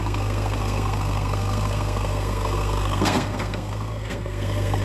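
JCB 3DX backhoe loader's diesel engine running steadily while the backhoe arm works, with a short loud clatter of knocks about three seconds in, after which the engine note drops for about a second and then comes back up.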